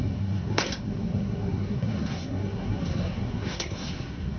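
Metal spoon scraping and clinking against an aluminium wok while stirring chicken gizzards in simmering liquid, a few short scrapes spread through, over a steady low hum.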